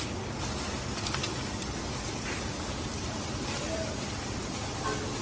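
Aluminium foil crinkling and crackling as a whole chicken is folded and wrapped in it for steaming. Scattered small crackles sit over a steady hiss.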